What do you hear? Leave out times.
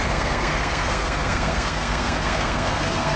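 Electric model train running on its track.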